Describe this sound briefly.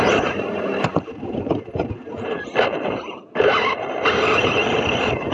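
Radio-controlled short-course truck driving over a dirt track, heard from a camera mounted on the truck: a steady whine over the rattle and scrape of dirt and gravel against the chassis.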